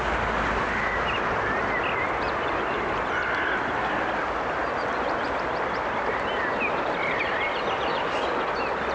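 Outdoor woodland ambience: a steady background hiss with faint, scattered bird chirps and a short, quick trill about six and a half seconds in.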